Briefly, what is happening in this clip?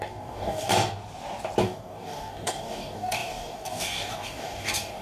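Metal casing parts of a computer power supply being handled and set down on a workbench: a scattered series of sharp metallic clanks and knocks, some loud, over a steady hum.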